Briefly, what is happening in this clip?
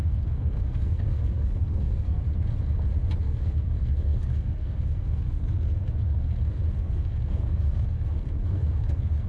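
Steady low rumble of a car driving along an unpaved lane, heard from inside the cabin.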